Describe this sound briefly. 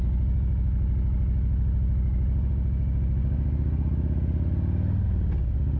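Harley-Davidson Road Glide's V-twin engine running at idle.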